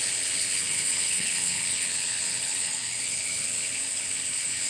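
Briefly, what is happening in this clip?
Miniature steam speeder's tiny one-cylinder, single-acting steam engine running steadily as the car goes around its track.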